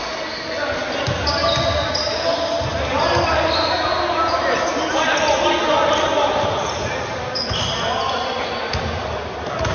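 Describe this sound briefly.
A basketball being dribbled and bouncing on a hardwood gym floor during play, with players' shouts, all echoing in a large gym.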